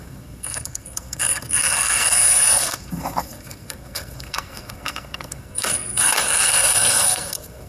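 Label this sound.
power ratchet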